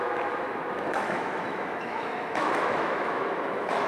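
Badminton rackets hitting shuttlecocks in a large sports hall: one sharp crack about a second in, then two duller hits near three and four seconds, over steady hall noise.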